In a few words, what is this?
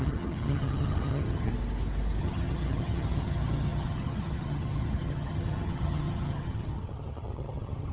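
truck engine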